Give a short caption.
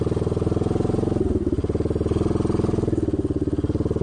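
125 cc ATV engine with a manual gearbox running under way, loud and steady.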